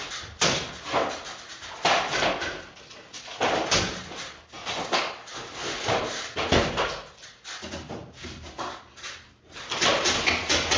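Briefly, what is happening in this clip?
Hammering and knocking on a wooden ceiling frame during demolition work: irregular knocks and thuds.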